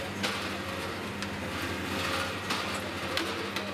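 Hitachi Zaxis ZX470-3 high-reach demolition excavator's diesel engine running steadily under hydraulic load. Several sharp knocks and clanks from the demolition tool and debris sound over it.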